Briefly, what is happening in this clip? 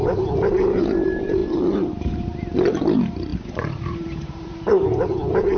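Mating leopards growling and snarling.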